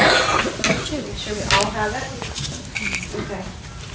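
Voices talking in a classroom, with a loud breathy burst just after the start and two sharp clicks, the first about a second in and the second under a second later.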